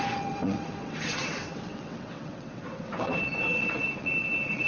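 Commuter train stopped at a platform: short bursts of air hissing and two sharp knocks, then a high steady warning tone with brief breaks starting about three seconds in, the signal that the doors are closing.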